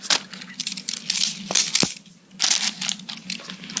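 Scattered clicks and light knocks of metal balisong trainers being handled and swung open, with some crinkling of plastic. One sharp click about two seconds in is the loudest.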